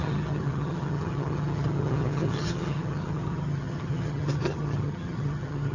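Steady low outdoor background rumble, with a few faint clicks about two and a half and four and a half seconds in.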